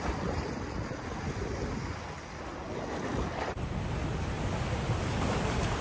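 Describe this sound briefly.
Fast river water rushing and splashing against a rocky shore, with wind buffeting the microphone.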